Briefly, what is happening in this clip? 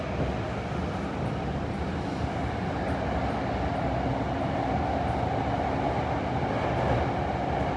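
Tokyo Metro Hanzomon Line subway train running, heard from inside the passenger car.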